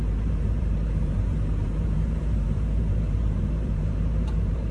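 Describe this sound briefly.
Komatsu 210 excavator's diesel engine idling, heard from inside the operator's cab as a steady low hum with no change in speed.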